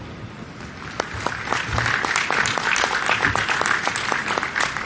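Crowd applauding: scattered claps start about a second in and thicken into steady applause from many hands.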